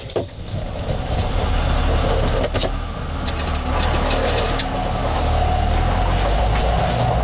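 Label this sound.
vehicle engine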